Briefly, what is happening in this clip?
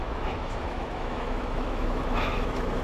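Heavy diesel semi truck idling steadily.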